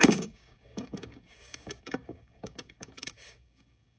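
Small, irregular clicks and taps from fingers handling the open Conner CP2045 hard drive's metal parts. The loudest knock comes just after the start, and a brief scraping rustle falls near the middle.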